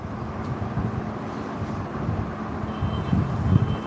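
Steady low rumbling background noise with a faint hum, and a thin, high beeping tone that comes in twice near the end.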